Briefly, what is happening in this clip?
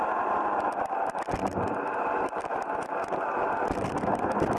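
Rotax Junior Max 125cc single-cylinder two-stroke kart engine running hard, its pitch dropping and climbing again several times as the kart brakes for corners and accelerates out. A few sharp knocks come through the engine note.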